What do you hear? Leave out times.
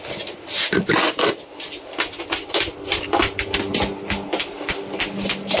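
Kitchenware clattering while food is dished up: metal tongs, a frying pan and a china plate knocking and clinking in irregular bursts.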